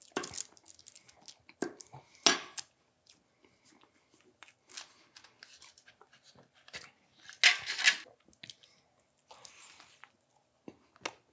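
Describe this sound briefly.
A person eating dessert close to the microphone.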